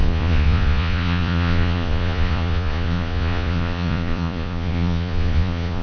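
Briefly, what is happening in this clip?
Wind buffeting the camera microphone over the rolling rumble and small rattles of a mountain bike riding a dirt trail; a steady, loud noise with no break.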